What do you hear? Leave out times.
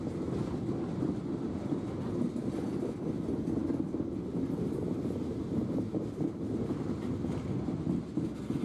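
Tank cars of a slow-moving freight train rolling past: a steady, loud run of steel wheels on the rails.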